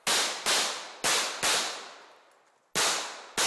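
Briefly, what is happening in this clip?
Handgun fire on a USPSA stage: ten shots fired as five quick pairs, each shot trailing off in a long echo.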